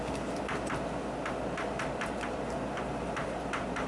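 Chalk tapping and scratching on a blackboard during writing: a run of short, irregular light clicks, a few a second.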